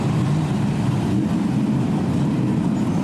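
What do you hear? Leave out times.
Several stock-car race engines running at low speed as the cars file past, a steady rumble whose pitch drifts slightly up and down.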